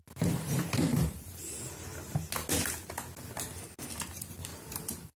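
Clicks and knocks from handling a Canon T90 35mm SLR camera, with a cluster of knocks about half a second in and one sharp click about two and a half seconds in.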